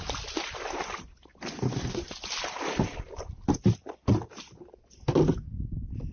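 A landed king fish knocking against the deck of a small fibreglass boat while it is handled. There is a rushing hiss for the first few seconds, then five or so sharp thumps between about three and five and a half seconds in.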